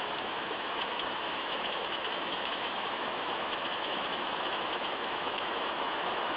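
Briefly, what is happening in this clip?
Märklin model trains running on the layout's track.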